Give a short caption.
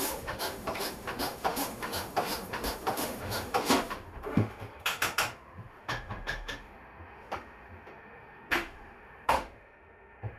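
Metallic clatter of a 1940s Lister JP4 four-cylinder diesel being hand-cranked through its chain-driven starting handle, without electric start.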